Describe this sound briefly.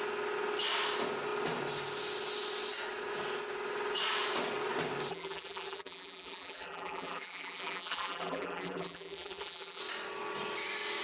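HX-660A automatic plastic cup making machine running.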